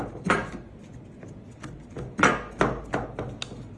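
Irregular clicks and knocks of a screwdriver turning out a screw from the AR-6 Stinger II crossbow's side plate, with the plastic frame being handled; the sharpest knocks come about half a second in and twice near two and a half seconds in.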